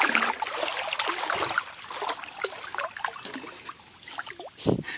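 Water splashing and running off a fine-mesh lift net as it is hauled up out of shallow muddy water, busiest in the first two seconds and then thinning to scattered drips and trickles. One louder thump comes near the end.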